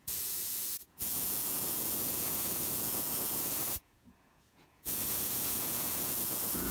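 Airbrush spraying paint: a loud, even hiss that stops briefly twice in the first second, runs for about three seconds, pauses for about a second, then resumes.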